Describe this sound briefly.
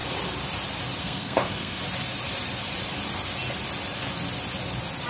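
Curry powder frying in oil in a wok on a gas stove, a steady sizzle, stirred with a wooden spatula that knocks against the pan a few times.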